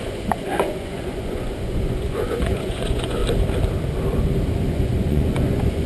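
Mountain bike rolling downhill on a gravel path: steady tyre and wind noise with a faint steady hum, and a few small clicks from the bike, near the start and again near the end.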